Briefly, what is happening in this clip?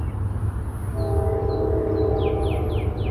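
Distant Norfolk Southern diesel locomotives working upgrade with a train, a steady low rumble.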